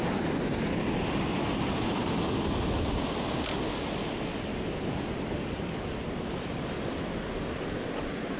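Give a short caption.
Ocean surf washing in and out, swelling and easing, with wind buffeting the microphone.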